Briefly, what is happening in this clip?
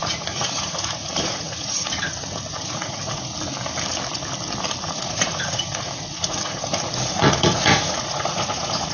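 A pan of soup simmering with a steady bubbling sizzle while a spoon stirs it.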